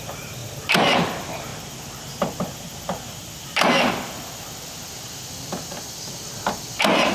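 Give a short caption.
Cordless nail gun firing nails into wooden trim overhead.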